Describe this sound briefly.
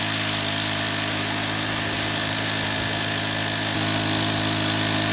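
Koshin Hi-Dels SEV-25F four-stroke engine pump running at a steady, even speed.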